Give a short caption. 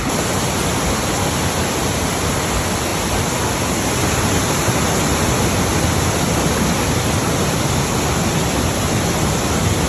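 Shallow forest stream rushing steadily over rocks.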